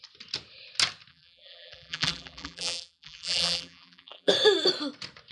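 A few sharp clicks of handled LEGO plastic, then a run of short breathy bursts and a throaty, cough-like sound from a person with a cold.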